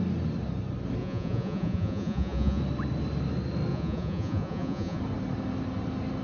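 Engine and drivetrain of a LiAZ-5292.67 natural-gas (CNG) city bus running steadily while the bus is under way, heard from inside the passenger cabin, with a faint high whine over the low hum.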